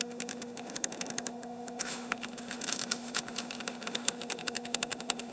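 Screwdriver tightening the Torx bolts under a steering column, making quick irregular runs of light clicks over a faint steady hum.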